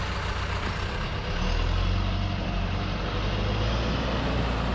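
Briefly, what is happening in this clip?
John Deere 310EK loader backhoe's diesel engine running steadily with a deep, even hum.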